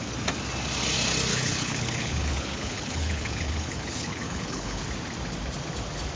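Roadside traffic: a steady low engine rumble from passing vehicles. About a second in, one vehicle passes close and its tyre hiss swells.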